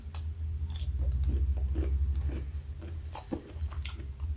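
A person biting into a pickle and chewing it: a faint, irregular run of small crunches.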